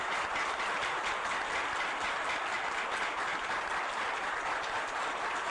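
Audience of many people applauding, dense clapping held at a steady level.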